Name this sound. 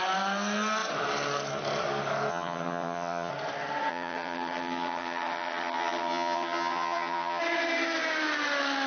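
race car engine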